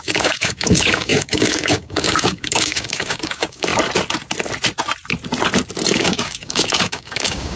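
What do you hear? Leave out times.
Hands squeezing and kneading slime, making many quick wet clicks, pops and crackles.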